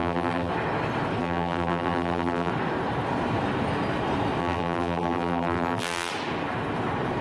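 Rail-mounted electric furnace charge feeder cart working on its track: a steady, loud mechanical noise, with a brief sharp hiss about six seconds in.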